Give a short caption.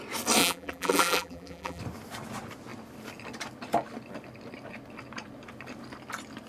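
Close-miked eating sounds: wet slurps and chewing of raw salmon strips and sliced onion, coming in irregular clusters with quieter stretches between.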